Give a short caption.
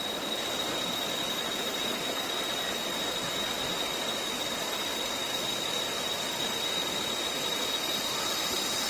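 Shallow stream running over rocks: a steady rush of water, with a thin, steady high-pitched tone above it.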